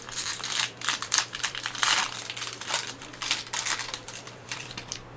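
Foil wrapper of a Panini Prizm trading card pack faintly crinkling and tearing as it is opened, in a quick irregular run of rustles that peaks a little past the middle.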